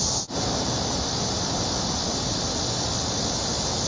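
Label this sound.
cicadas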